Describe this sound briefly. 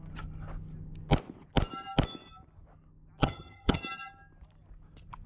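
Pistol shots from a 9mm CZ Shadow 2 at steel targets.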